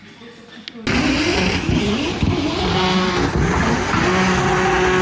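A drift car's engine revving hard at a drift competition, its pitch rising and falling repeatedly as it slides. It cuts in suddenly about a second in, after a near-quiet start.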